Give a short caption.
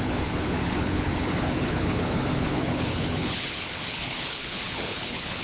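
Steady machinery din of a ship's engine room.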